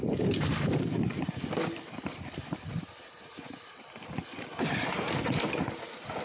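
Mountain bike riding down a rough dirt-and-rock trail: tyres running over the ground with irregular knocks and rattles as the bike hits bumps.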